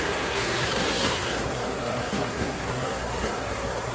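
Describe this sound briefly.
Benchtop belt-and-disc combination sander running, its belt grinding the edge of a glued leather piece with a rasping hiss.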